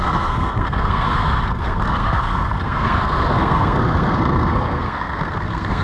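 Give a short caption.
Skis scraping and hissing over hard-packed piste snow while skiing downhill, with wind rushing over the camera's microphone.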